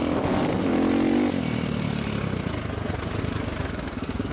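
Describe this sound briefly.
450 cc enduro dirt bike engine under way, revving up and dropping back again and again as the rider opens and closes the throttle and shifts gear.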